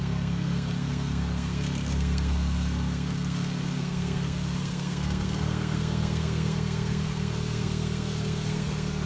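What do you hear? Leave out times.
Wind buffeting the microphone.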